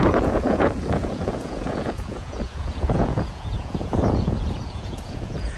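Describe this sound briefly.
Footsteps of a person walking outdoors, a run of steady steps, over wind buffeting the microphone.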